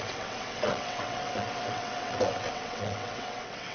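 A few soft knocks from hands handling a cabinet, over a faint low hum and a steady tone that stops near the end.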